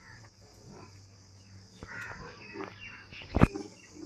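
Rural yard ambience: a steady high buzz of insects with scattered short bird chirps, and one sharp knock about three and a half seconds in.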